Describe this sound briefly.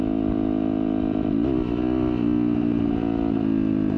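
Turbocharged Yamaha YZ450F single-cylinder four-stroke engine running on E85 under way on pavement.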